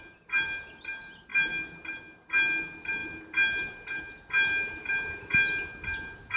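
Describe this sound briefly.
Level-crossing warning bell ringing in a steady, quick ding-ding-ding, each strike a bright, ringing tone, sounding with the flashing red lights to warn that a train is approaching.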